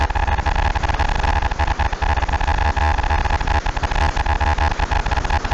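Shortwave radio audio run through an effects processor into a loud, dense ticker-tape or printer-like clatter: a steady mid-pitched tone and a deep hum chopped by rapid, irregular clicks.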